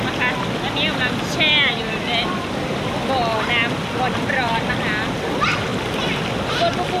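Whirlpool bubble jets churning the pool water: a steady, dense rush of bubbling water.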